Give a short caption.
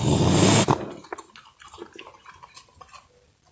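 Raccoons chewing and crunching food, a steady run of small crisp clicks.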